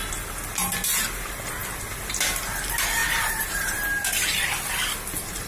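Masala bondas deep-frying in hot oil in a kadai, a steady sizzle, with a metal spoon clinking and scraping against the pan several times as the bondas are stirred.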